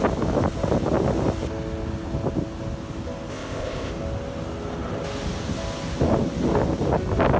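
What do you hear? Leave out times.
Surf breaking and washing over a rock shelf, with wind buffeting the microphone; the water noise swells into several louder surges.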